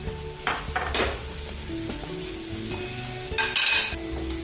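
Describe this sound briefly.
Rice and grated carrot sizzling in oil in a steel pan while being stirred and scraped with a utensil.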